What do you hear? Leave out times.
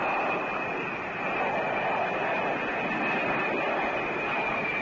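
Jet engines of a low-flying B-52 bomber.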